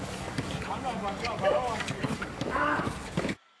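Sound of an outdoor basketball game: players' voices calling out over a noisy background, with scattered short knocks and scuffs from play on the hard court. It cuts off abruptly about three and a half seconds in.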